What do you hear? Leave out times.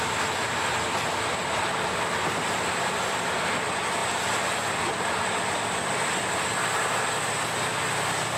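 KiHa 40 diesel railcar running at speed, heard through an open window: steady rush of wind, wheels on rail and the diesel engine.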